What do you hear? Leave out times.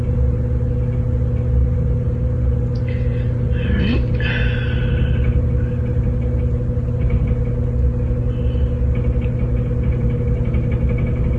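Steady low hum with a constant tone underneath.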